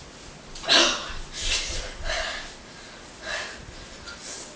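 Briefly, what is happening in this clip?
A woman breathing hard through her mouth in a few short, sharp breaths and gasps.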